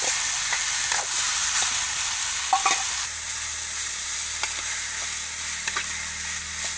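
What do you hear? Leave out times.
Food frying and sizzling in a blackened wok over a wood fire, with the spatula scraping and clicking against the metal as it is stirred.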